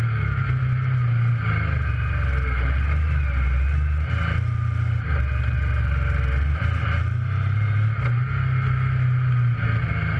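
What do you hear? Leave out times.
Yamaha YXZ1000R side-by-side's three-cylinder engine running hard on a trail, its pitch rising and falling several times as the throttle is worked and the gears change. A steady hiss runs beneath it.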